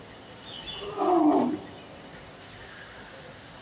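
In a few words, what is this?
insect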